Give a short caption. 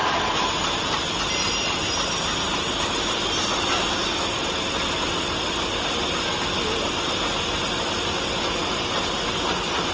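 Automatic 20L bottle filling and capping line running: a steady mechanical hum from conveyors and machinery.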